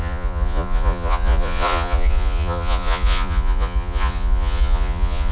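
Small cardboard-and-plastic gift box being opened by hand: scattered light clicks, scrapes and knocks of the packaging and its plastic tray, the sharpest about two seconds in, over a steady low hum.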